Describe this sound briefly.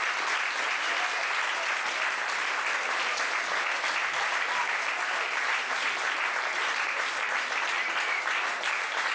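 Crowd of spectators applauding steadily, a dense unbroken patter of many hands clapping as medals are handed out.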